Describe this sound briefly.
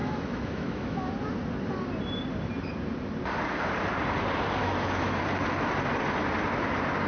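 Tatra T3R.PLF tram running on its rails: a steady high whine over the rumble of wheels on track.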